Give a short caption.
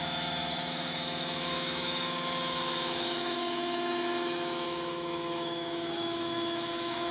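Radio-controlled model helicopter in flight: a high, steady whine from its motor and rotor.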